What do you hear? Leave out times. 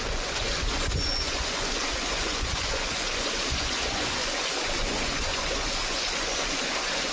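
Steady rushing hiss of a mountain stream running.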